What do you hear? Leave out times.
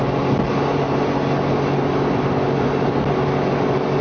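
Interior running noise of a Suzuki Every kei van with Auto Gear Shift, cruising at steady highway speed. The 660 cc three-cylinder engine drones at a steady pitch under road noise from tyres on a wet surface.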